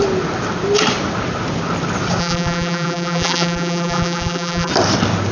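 A spade scraping into loose earth and ash and throwing it against the base of a steel charcoal kiln, three short scrapes about two seconds apart, over a steady hiss. The soil is being heaped on to shut off the kiln's last air inlets.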